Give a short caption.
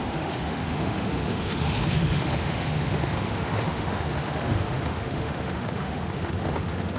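Steady rain falling on a wet city street and pavement.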